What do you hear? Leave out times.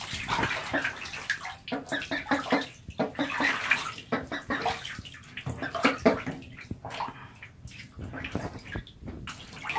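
Two young ducks paddling and dabbling in bathtub water: irregular small splashes and sloshing against the tub.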